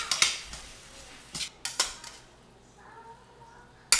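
Metal tongs clinking and scraping against a stainless steel skillet as sautéed greens are served out of the pan, with a fading sizzle at first. A sharp clank near the end.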